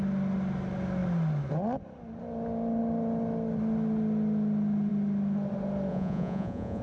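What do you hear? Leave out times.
BMW M3's S65 V8 through a Meisterschaft GT cat-back exhaust.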